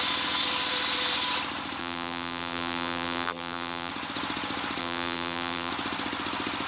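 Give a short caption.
Engine-driven circular saw bench running steadily.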